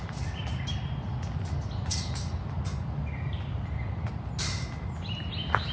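Birds calling outdoors with short, flat whistled notes, repeated several times, over a steady low rumble. A few brief crunching bursts of footsteps stand out.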